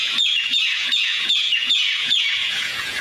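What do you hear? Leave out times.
Barred rail calling: a long, fast run of high repeated notes.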